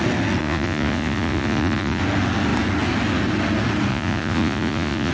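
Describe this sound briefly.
Several motocross racing motorcycles' engines running hard together, a loud, continuous engine noise whose pitch wavers up and down as the bikes accelerate and pass.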